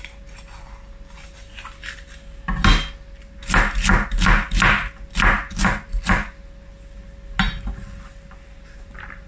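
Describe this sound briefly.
Kitchen knife chopping red bell pepper on a cutting board.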